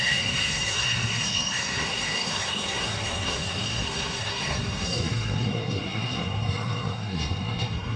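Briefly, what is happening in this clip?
Double-stack intermodal freight train's well cars rolling past with a steady low rumble.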